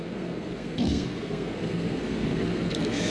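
A pause in a live recitation amplified through a PA system: a steady low rumble and hiss from the open microphone and hall, broken about half a second in by one short, loud thump on or into the microphone.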